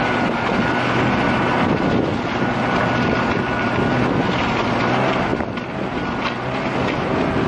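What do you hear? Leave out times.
Snowmobile engine running under way along a snowy trail, a loud steady whine that wavers slightly in pitch.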